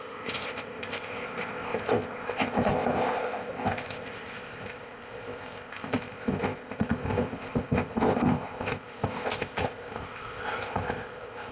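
Hands handling and fitting frame pieces and a display panel on a wooden tabletop: irregular light clicks, taps and scrapes, with a couple of louder knocks about three seconds in and past the middle.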